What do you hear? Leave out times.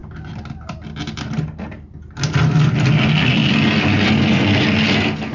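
Small electric motor of a battery-powered toy train whirring, in two long runs.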